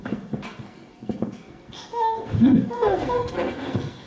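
Indistinct voices in a small room, including a young child's voice. The first half is quieter with a few faint clicks, and the talk starts about halfway through.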